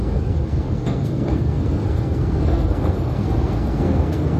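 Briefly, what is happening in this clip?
Mail Rail's small narrow-gauge passenger train running through its underground tunnels: a loud, steady rumble of wheels on rail.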